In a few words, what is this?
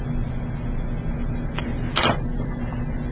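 room tone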